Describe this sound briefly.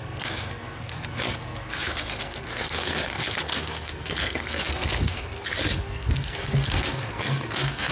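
Brown paper sack and clear plastic wrapping crinkling and rustling as they are pulled open by hand, in irregular crackles and crumples.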